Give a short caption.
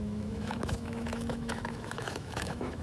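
A puppy chewing and pawing at a thin clear plastic cup: the plastic crinkles, clicks and scrapes in irregular bursts.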